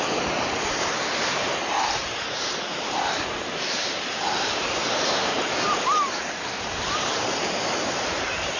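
Small waves washing onto a shingle beach, with wind buffeting the microphone. A few faint short chirps come a little past the middle.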